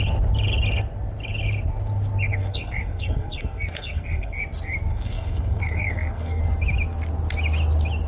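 Small songbirds chirping and twittering over a low steady rumble, with a few sharp snips of hand pruners cutting rose canes.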